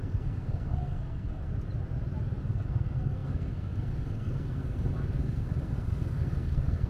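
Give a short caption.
City street traffic: a steady low rumble of passing cars and motorcycles.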